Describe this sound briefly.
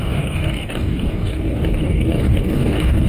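Wind buffeting a helmet camera's microphone over the steady rumble of a mountain bike rolling along a dirt singletrack.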